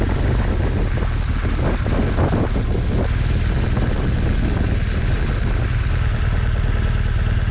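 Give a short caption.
BMW R1200GS boxer-twin engine running at low speed while the bike is ridden slowly.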